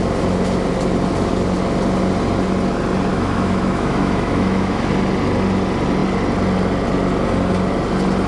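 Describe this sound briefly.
TroyBilt riding lawn mower engine running steadily as the mower is driven across the lawn.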